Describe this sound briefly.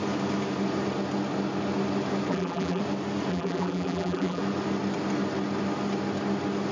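Grasshopper 718K zero-turn mower running steadily while mowing grass, its engine a constant loud drone.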